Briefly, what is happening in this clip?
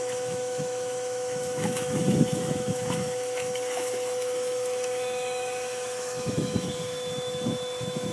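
A Greater Swiss Mountain Dog splashing and snapping at a small jet of water in a pool's shallow ledge.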